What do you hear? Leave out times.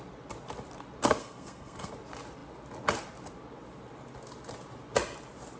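Large cardboard shipping box being handled and opened.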